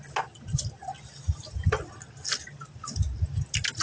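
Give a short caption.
A spoon clicking and scraping in a plastic food container during a meal: an irregular run of small taps and scrapes.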